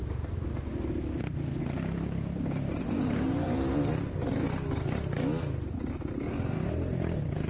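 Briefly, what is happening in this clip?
Off-road trail motorcycle engine running under way, its revs rising and falling again and again as the throttle is worked, with scattered short knocks and rattles.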